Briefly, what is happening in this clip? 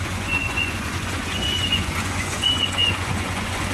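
Running water trickling over a steady low hum, with a few short high bird chirps.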